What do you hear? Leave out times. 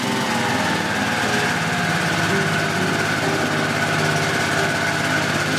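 Johnson outboard motor with its cowling off, running steadily on a test stand.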